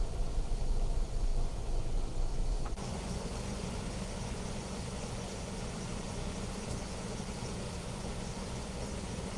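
Steady low rumble of a vehicle engine idling, with a faint hiss over it. About two and a half seconds in, the sound steps down slightly in level and its hum shifts a little higher.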